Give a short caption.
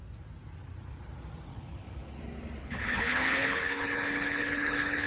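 Kapicon KP 40 pressure washer gun spraying.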